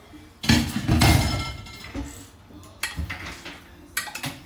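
A glass dish and spoon knocking and scraping against a ceramic serving bowl as food is tipped and scooped into it: a loud knock about a second in, then lighter clinks and scrapes.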